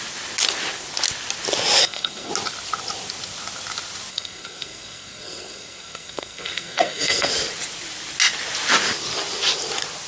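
Scattered clicks, taps and short rustles of small hand tools and electrical cable being handled on a wooden table while an LED floodlight is wired up, with the sharpest click about two-thirds of the way in.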